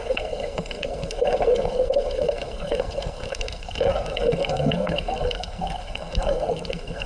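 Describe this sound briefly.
Underwater sound of water moving around a camera carried by a swimming snorkeler: a steady, muffled rushing with many scattered short clicks.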